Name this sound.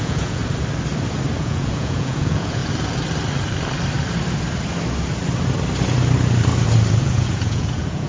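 wind noise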